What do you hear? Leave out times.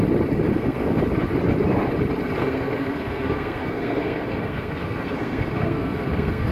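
A steady mechanical drone, heaviest in the low range, with a constant hum of several steady tones and no clear change.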